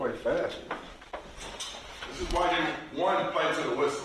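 Indistinct voices in a small room, with a few light knocks or clicks about a second in.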